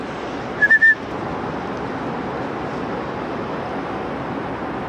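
A person whistling a few short notes of a tune, one right at the start and a rising pair about a second in, then a steady wash of outdoor city background noise.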